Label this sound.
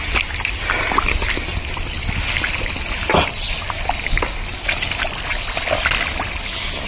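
mud splashing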